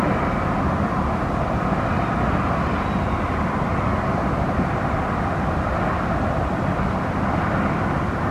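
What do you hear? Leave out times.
Steady outdoor rumble of distant traffic, an even hum with no distinct events.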